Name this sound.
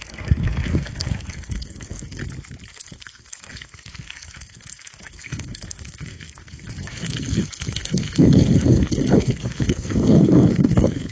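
water trickle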